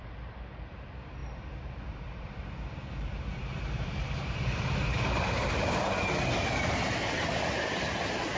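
GBRf Class 66 diesel locomotive 66722 running through at speed, its two-stroke V12 engine drone building as it approaches and peaking as it passes about five and a half seconds in, followed by the noise of its container wagons running past.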